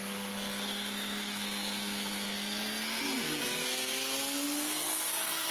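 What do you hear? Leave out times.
Racing-car engine sound, revving and climbing slowly in pitch.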